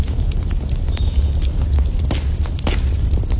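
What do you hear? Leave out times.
Wood fire in a fireplace crackling: scattered sharp pops and snaps over a low steady rumble.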